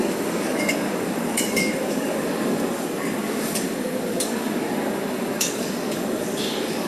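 Light clinks and clicks of glassware being handled, about six scattered over several seconds, over a steady low background hum.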